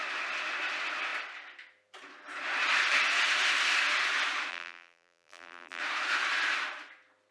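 Kenwood kitchen machine's chopper attachment running, chopping walnuts roughly. The motor stops about a second in, then runs again twice: a burst of about three seconds and a shorter one of about a second and a half, with brief pauses between.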